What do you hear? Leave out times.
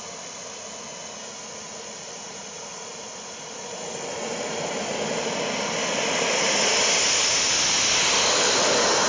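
Model turbine jet engine of a radio-controlled F-16 running with a steady whine.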